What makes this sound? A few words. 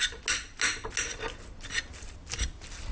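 fork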